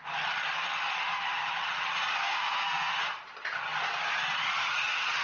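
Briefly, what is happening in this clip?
Small electric drive motors and plastic gearbox of a toy-grade radio-control truck running flat out on a 2S LiPo, with the tyres scrabbling for grip on a hard floor.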